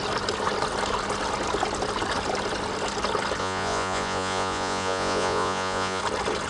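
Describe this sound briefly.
Water trickling and splashing down a stacked-stone garden water feature, steady throughout.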